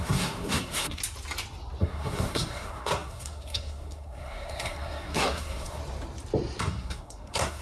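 Irregular light clicks and scrapes of a stick scooping thickened epoxy glue from a plastic tub and smearing it into a fibreglass bulkhead joint.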